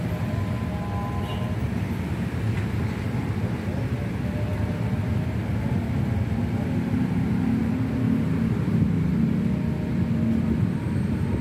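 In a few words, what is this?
motorcycle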